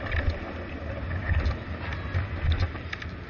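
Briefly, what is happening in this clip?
Skateboard wheels rolling fast over asphalt, a steady rough rumble and hiss.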